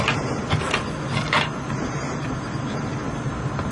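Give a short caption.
Small clicks and taps of a circuit board and its plastic enclosure being handled and set into a metal helping-hands clamp.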